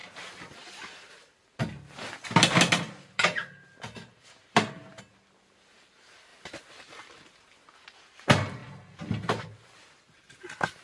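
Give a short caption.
Irregular sharp wooden knocks as pieces of split firewood are handled and set down.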